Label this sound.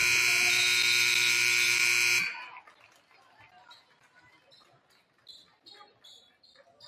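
scoreboard horn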